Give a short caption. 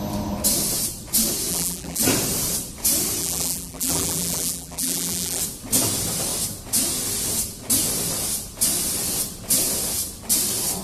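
The automatic spray gun of a CNC spraying machine hissing in on-off bursts of atomised paint as it sprays cabinet doors.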